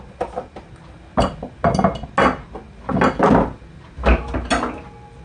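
Kitchenware being handled on a countertop: a string of separate knocks and clinks, the loudest a little over two seconds in, as a grinder cup is picked up and moved among jars and a plate.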